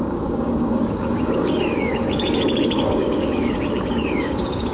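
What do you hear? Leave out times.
Northern cardinal singing.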